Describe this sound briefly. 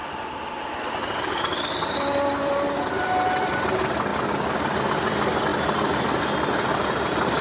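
English Electric Class 40 diesel locomotive powering away.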